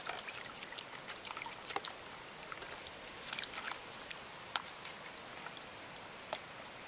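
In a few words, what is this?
water sloshing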